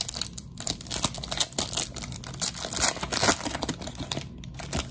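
Foil wrapper of a football trading card pack crinkling and tearing as it is ripped open by hand: a quick, irregular run of crackles, busiest in the middle and thinning out near the end.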